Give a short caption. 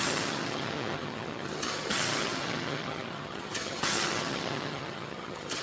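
Anyang C86Y-450KJ fully hydraulic closed-die forging hammer striking hot metal in the die.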